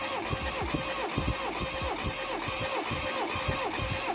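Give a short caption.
Honda Civic Nouva engine turned over on its starter motor without firing, for a compression test on cylinder 1.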